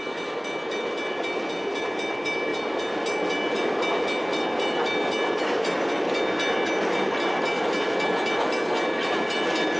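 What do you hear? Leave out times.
Freight cars of a Conrail train rolling past a road crossing, a steady rumble.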